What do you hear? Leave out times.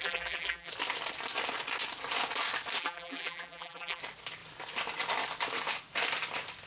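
MRE ration packets of foil and plastic crinkling and rustling as they are handled and moved about, with irregular crackles throughout.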